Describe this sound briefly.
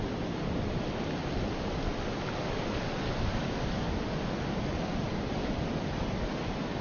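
Ocean surf breaking on rocks, a steady wash that swells louder as waves come in.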